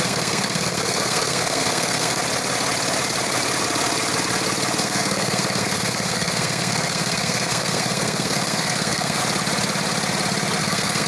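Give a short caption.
Bajrang threshing machine running steadily under engine power, a continuous mechanical drone with a faint regular low pulse, while crop stalks are fed into its chute for threshing.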